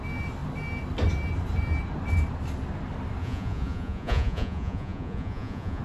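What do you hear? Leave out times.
Inside an Alexander Dennis Enviro400EV electric double-decker bus: steady low rumble.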